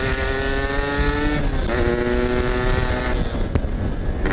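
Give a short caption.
Yamaha F1ZR's 110 cc single-cylinder two-stroke engine under hard acceleration.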